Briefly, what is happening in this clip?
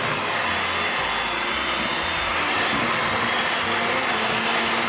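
Kenwood electric hand mixer running steadily, its beaters creaming butter and sugar in a plastic bowl.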